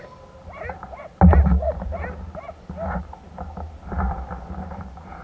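Animal calls: many short chirping calls, several a second, over a low gusting rumble of wind on the microphone that swells suddenly about one and a half seconds in.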